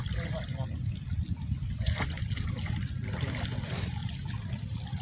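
Light trickling and splashing of river water as men standing waist-deep lift and work cast nets, over a steady low rumble.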